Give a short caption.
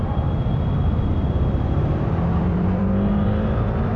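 Riding through road traffic: a steady rumble of wind and road noise.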